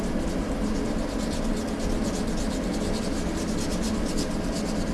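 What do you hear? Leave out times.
Paintbrush bristles scratching and rubbing across a canvas in quick repeated strokes as paint is blended, over a steady low background hum.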